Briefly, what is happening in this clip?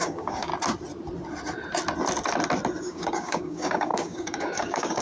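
Cardboard-and-plastic blister packaging of a Hot Wheels 5-pack being handled and opened by hand. Scattered light clicks and scratches come first.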